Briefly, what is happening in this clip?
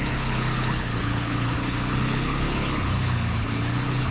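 CFMoto CForce 450L ATV's single-cylinder engine under way.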